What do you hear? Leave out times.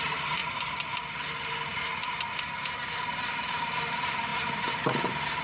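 Paillard clockwork fan's spring motor running with a steady faint whir and hum as the blade spins.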